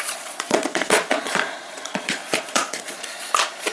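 Handheld Fluke multimeter being slid and pried out of its protective case, giving a string of irregular clicks and knocks with a little scraping.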